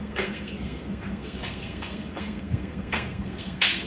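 Kitchen work noises: a handful of short knocks and scrapes from handling things on a steel counter, the loudest near the end, over a steady low hum.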